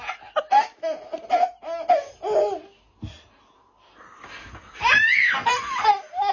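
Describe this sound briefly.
A baby laughing hysterically in repeated belly laughs.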